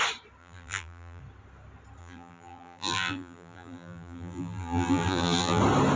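Noodle soup being served from a steel wok: a few light clinks of a metal ladle and tongs against the bowl, then a rasping, rubbing noise that grows steadily louder over the last few seconds.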